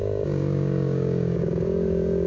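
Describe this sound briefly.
Honda 50 mini bike's 49cc single-cylinder four-stroke engine running as it rides along.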